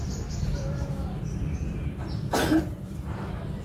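A single short cough about two and a half seconds in, over a series of faint high chirps.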